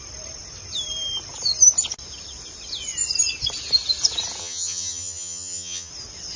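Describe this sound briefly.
Chestnut-capped blackbirds singing.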